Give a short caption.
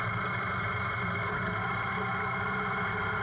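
Motorcycle engine running steadily at a constant pitch while riding.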